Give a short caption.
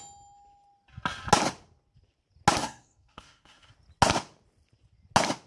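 9mm Glock 19 pistol shots.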